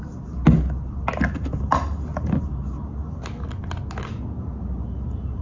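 Small plastic cosmetic jar being handled on a desk: a few scattered clicks and light knocks as it is picked up, its screw lid opened and the lid set down, the sharpest knock about half a second in. A low steady hum sits underneath.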